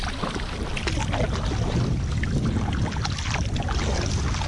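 Kayak paddling: the paddle blades splash and drip in the water, and water laps against the hull. Wind rumbles steadily on the microphone.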